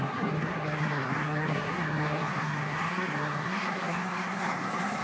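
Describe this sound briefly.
Large flock of brent geese flying overhead, a steady dense chorus of many overlapping calls.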